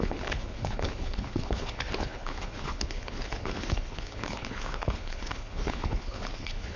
Sound effects > Human sounds and actions
Rubbery shoes MKE600
Subject : Walking indoors with my shoes on some tiles. Date YMD : 2025 June 29 Sunday Morning (07h30-08h30) Location : Albi 81000 Tarn Occitanie France. Sennheiser MKE600 with stock windcover P48, no filter. Weather : Sunny no wind/cloud. Processing : Trimmed in Audacity. Notes : Cheap walking shoes from decathlon, probably 3-4 year old by now... Tips : With the handheld nature of it all. You may want to add a HPF even if only 30-40hz.
floor, rubber, footsteps, indoor, MKE-600, light